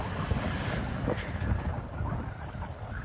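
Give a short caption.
Strong wind buffeting the microphone, with a four-wheel drive's engine running underneath as a Toyota Land Cruiser troop carrier strains to tow a bogged Jeep through soft sand.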